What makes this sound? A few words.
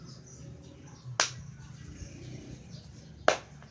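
hand clap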